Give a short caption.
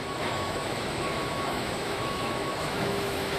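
Steady machinery noise of an automated car body shop with industrial robots at work: an even hiss and rumble with a faint steady hum, a faint on-off higher tone through most of it, and a few light clicks.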